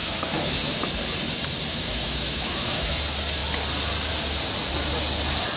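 Steady hiss of steam from a pair of double-headed steam locomotives hauling a passenger train.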